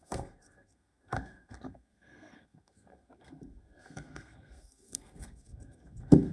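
Fidget toys being handled and set down on a wooden table: a few scattered light knocks with soft rubbing between, the sharpest knock near the end.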